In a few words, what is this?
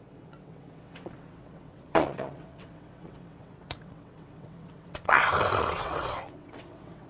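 exhale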